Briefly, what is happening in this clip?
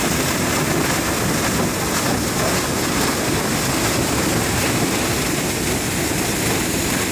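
A large waterfall's water falling and crashing: a loud, steady rushing noise.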